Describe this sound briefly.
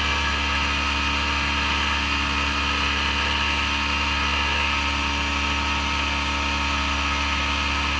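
A Yamaha Enduro two-stroke outboard motor running steadily at speed, pushing a fishing panga, over a steady hiss of wake and wind.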